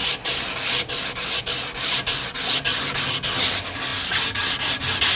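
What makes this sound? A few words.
sandpaper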